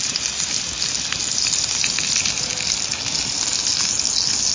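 Tomahawk steak sizzling on the grill bars of a wood-fired asado grill: a steady high hiss peppered with small pops and crackles as butter and meat juices run down into the grill's gullies.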